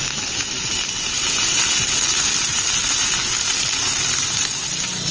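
Beef cubes frying on a hot ridged grill pan, sizzling steadily with small crackles. A low hum joins about four and a half seconds in, with the sizzle still going.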